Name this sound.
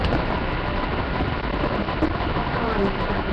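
magnets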